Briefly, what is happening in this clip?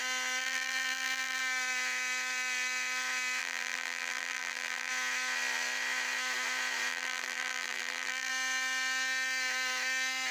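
Lionel 1065 locomotive's electric motor running on the bench, powered directly from the transformer: a steady whir and whine with a constant hum beneath, its pitch shifting a few times as the speed changes.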